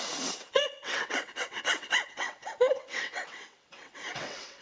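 A woman laughing hard: breathy, rasping gasps in irregular bursts with a couple of short voiced yelps, dying down briefly about four seconds in.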